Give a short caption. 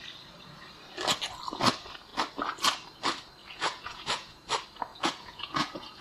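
Gloved hand tossing a julienned cucumber salad in mayonnaise dressing in a glass bowl.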